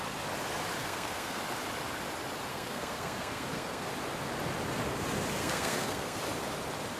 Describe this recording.
Sound of the waves, On the coast, Zoom H6 MS mic + Rode NT4